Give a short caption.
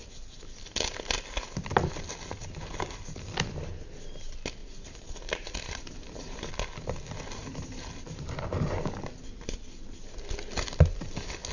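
Reformed gym chalk crushed in the hands, crunching and crackling without a break as the pressed chalk chunks crumble into pieces and powder.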